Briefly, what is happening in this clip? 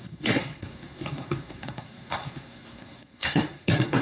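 Sheet metal snips biting through a thick four-conductor rubber-jacketed cable.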